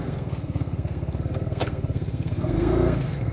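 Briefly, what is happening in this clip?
ATV (four-wheeler) engine running steadily, swelling louder a few times as the throttle is opened.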